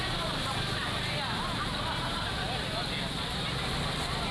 和美鎮公有市場, Changhua County - Walking in the indoor market
Walking in the indoor market